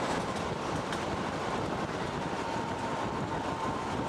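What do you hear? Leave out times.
TU7A narrow-gauge diesel locomotive under way, heard from its cab: the V12 diesel engine running steadily, mixed with the wheels running on the track and a faint steady whine.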